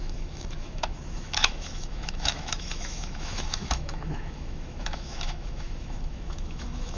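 Irregular light clicks and taps of hand work on a power tiller's recoil starter parts, the sharpest a little over a second in, with a low steady hum underneath.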